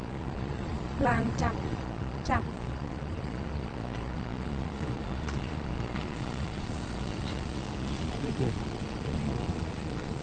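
Steady low rumble of road traffic, with a person saying a short word twice about one and two seconds in.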